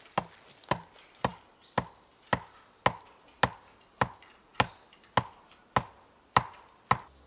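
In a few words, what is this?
tent peg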